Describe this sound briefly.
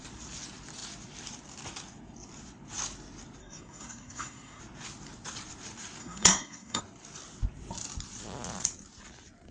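Sheets of craft paper being handled on a hard tabletop: irregular rustling with scattered sharp clicks and taps.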